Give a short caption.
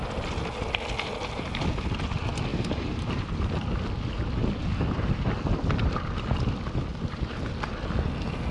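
Wind buffeting a camera microphone while riding a mountain bike, a steady rushing noise.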